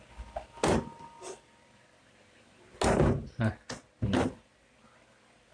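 A few sharp knocks and clatters, one about half a second in and a quick cluster of four about three to four and a half seconds in: pliers being set down and the plastic blender base handled on a wooden workbench.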